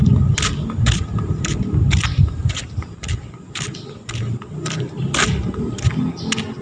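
Footsteps on a concrete path at a walking pace, crisp clicks about two to three a second, over a low rumble.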